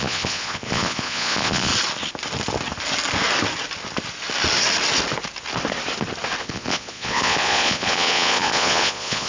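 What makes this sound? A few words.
stretch film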